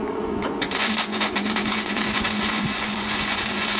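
Electric arc welding on steel, lawnmower blades being welded onto a car frame: a dense, irregular crackle that starts about half a second in, over a steady low hum.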